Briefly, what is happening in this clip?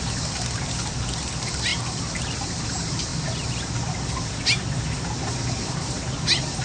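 Shallow water trickling steadily over pebbles, with a low steady hum underneath.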